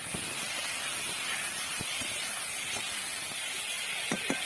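Tomato wedges sizzling in hot oil in a metal kadai: a steady frying hiss, with a few quick scrapes of a steel spatula against the pan near the end.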